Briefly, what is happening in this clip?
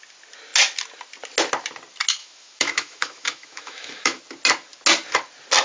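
Hard plastic Zyuoh Cube toy pieces being fitted and snapped together into a combined robot: a series of separate sharp clicks.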